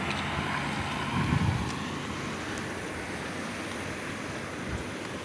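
Road traffic passing on a bridge: cars going by over a steady rushing hiss, with a low swell about one and a half seconds in as a vehicle passes.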